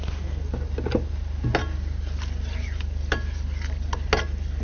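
A cooking utensil stirring crushed tomatoes into sautéed onion and garlic in an electric skillet, with a few scrapes and knocks against the pan over a steady low hum.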